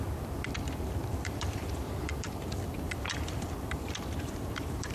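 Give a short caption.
Carbide-tipped ski pole tips clicking on asphalt as a roller skier poles uphill.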